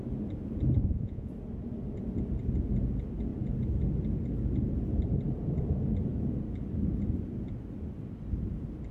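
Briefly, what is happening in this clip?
Thunder rumbling low and continuously during a thunderstorm.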